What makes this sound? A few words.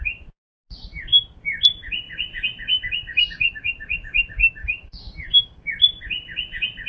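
songbird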